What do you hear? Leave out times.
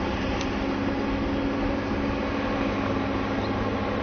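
A steady mechanical hum with several held tones over a noisy haze, unchanging throughout.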